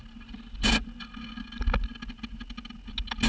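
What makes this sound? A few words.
balloon burner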